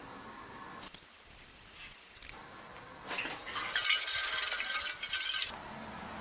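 Liquid pouring and splashing into a metal bowl for about two seconds near the end, stopping suddenly. A single sharp click comes earlier.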